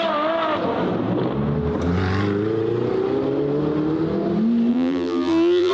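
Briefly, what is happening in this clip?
Sports cars, among them a Ferrari 458 Spider and a Porsche 911 GT3, revving and accelerating away one after another, their engine notes rising and falling through the gears.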